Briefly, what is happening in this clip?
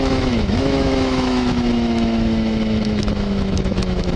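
Onboard sound of a sport motorcycle's engine lapping a race track: high revs with the pitch climbing under full throttle.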